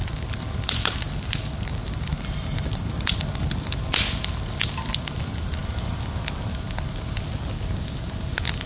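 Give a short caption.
Wood campfire burning.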